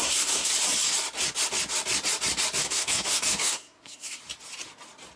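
Sandpaper rubbed by hand in quick back-and-forth strokes, about five a second, over a dried fabric papier-mâché puppet head to smooth its rough areas before gesso. The strokes stop nearly four seconds in, leaving only faint light rubbing.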